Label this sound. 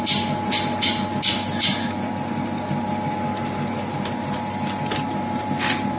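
taps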